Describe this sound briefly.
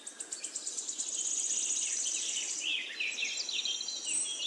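Songbirds singing almost without pause.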